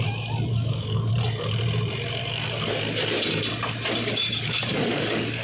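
Diesel engines of a JCB 3DX backhoe loader and a tractor running with a steady low hum. About three seconds in, a louder irregular clatter as the backhoe bucket tips a load of soil into the tractor's trailer.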